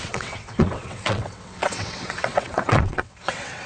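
Hyundai Ioniq 6 driver's door being opened and someone climbing into the seat, with faint clicks and rustles, then a firmer knock about three seconds in as the door shuts.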